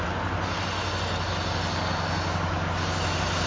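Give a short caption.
Norfolk Southern diesel freight train approaching, its locomotive engine making a steady low drone that grows louder.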